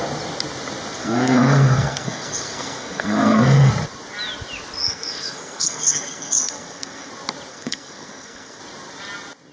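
Three drawn-out tiger roars, each a deep pitched call lasting about a second, coming about a second and a half apart. After the third, about four seconds in, comes quieter forest sound with bird chirps and a few clicks.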